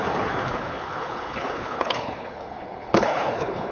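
Skateboard wheels rolling on smooth concrete, with a loud, sharp clack of the board hitting the ground about three seconds in, echoing in a large indoor hall.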